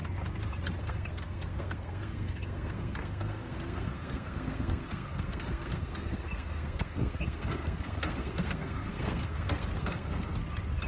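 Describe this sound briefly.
Engine of an off-road vehicle running steadily as it travels over a rocky dirt trail, with a low, even hum and frequent small clicks and rattles from the ride over stones.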